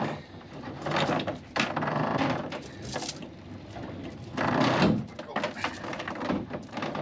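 Boat anchor chain hauled up by hand over the gunwale, its steel links rattling and clinking in irregular surges as each pull comes in and the chain drops into a pile, with a few sharp clanks.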